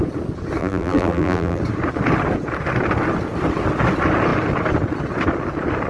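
Strong, gusty wind buffeting the phone's microphone ahead of a thunderstorm, a rough rumbling rush that swells and dips with each gust.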